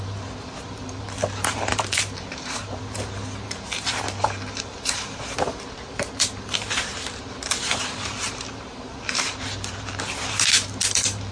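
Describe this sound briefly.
Glossy magazine pages being turned and handled by hand: irregular paper rustles, flicks and snaps.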